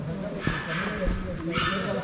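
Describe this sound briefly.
Indistinct conversation of people nearby.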